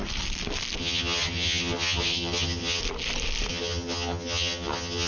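Crunchy chewing of crisp fried gizzards: a rapid, dense crackle of breading breaking between the teeth. A faint steady hum runs through the middle.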